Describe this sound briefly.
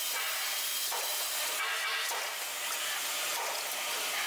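CNC hydraulic punching machine running in a steel fabrication shop: a loud steady hiss with a series of short knocks as it punches holes in steel plate.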